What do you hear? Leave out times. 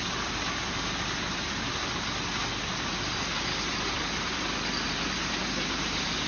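Steady rushing background noise with a faint low hum beneath it, even and unchanging in level.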